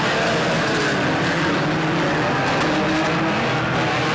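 Engines of a pack of banger racing cars running and revving together, several engine notes overlapping, steady and loud.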